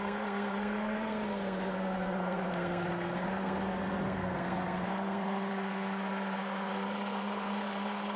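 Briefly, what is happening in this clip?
Small racing-boat engine running flat out as a steady, high-pitched whine.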